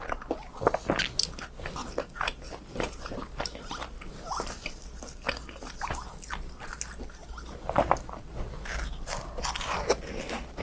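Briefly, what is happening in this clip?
A person biting and chewing crispy fried snacks (BHC Bburing hot dogs or cheese balls), a dense run of sharp crunches that keeps going.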